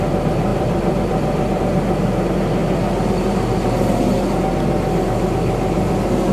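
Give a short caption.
John Deere 8130 tractor's diesel engine running steadily, heard from inside the cab, while it drives the grain cart's unloading auger to empty soybeans into a truck.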